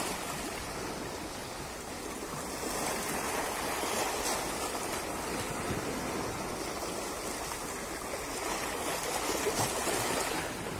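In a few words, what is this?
sea waves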